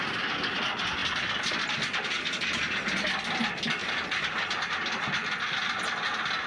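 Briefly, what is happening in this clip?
Usarya stone picker working behind a Valtra tractor.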